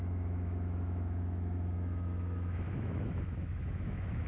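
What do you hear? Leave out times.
Small helicopter heard from inside the cabin: a steady, loud engine and rotor drone in flight.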